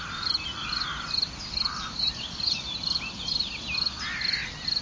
Grozon, France - Into the fields
Into the field early on the morning, sound of the wind, a few background noise of the road, and sometimes a discreet (so beautiful) Yellowhammer.
Poligny, France, 15 June 2017